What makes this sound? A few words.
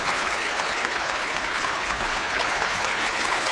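applause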